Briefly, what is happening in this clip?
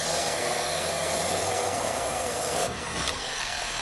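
Milwaukee chop saw cutting through a 2.5-inch rubber radiator hose.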